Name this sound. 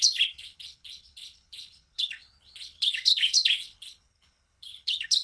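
prinia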